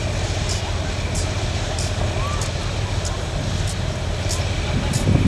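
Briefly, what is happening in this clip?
Harbourside ambience.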